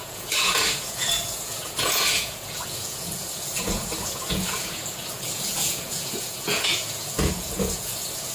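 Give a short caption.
Mussels cooking in a frying pan on a gas stove, with a steady low hiss. Over it come scattered sharp clinks and clatters.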